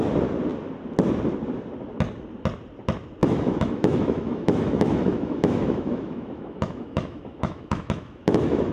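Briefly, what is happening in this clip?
A 100-shot firework battery firing.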